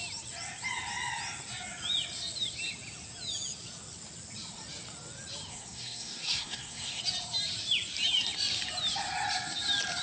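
Birds chirping and calling in many short notes over a steady high insect drone.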